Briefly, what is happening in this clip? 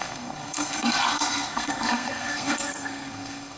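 Scattered light metallic clicks and knocks as a screwdriver works the hose-clamp screw and the rubber bottom radiator hose is twisted loose on a tractor water pump.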